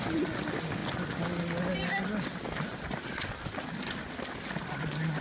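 Many runners' footsteps on a gravel path, a quick irregular patter of footfalls as a pack passes, with voices in the background.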